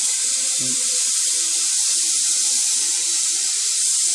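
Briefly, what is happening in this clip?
Gas torch flame hissing steadily as it melts lead to fuse the plate lugs of a lead-acid battery cell into a connecting strap.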